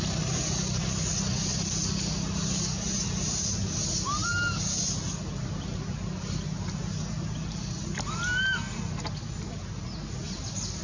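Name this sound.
ambient noise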